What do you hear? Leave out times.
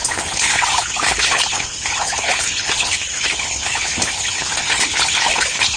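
Water sloshing and trickling as a gold pan of fine gravel is swirled and dipped in a muddy pool, with a steady patter of small splashes as the light material washes over the rim.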